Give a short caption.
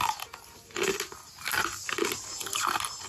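A person chewing hard toffee peanuts: irregular crisp crunches.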